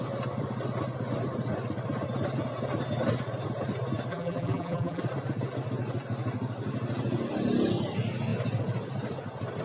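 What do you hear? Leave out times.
Motorcycle engine running steadily on the move.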